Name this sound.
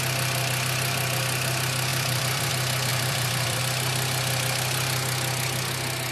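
car engine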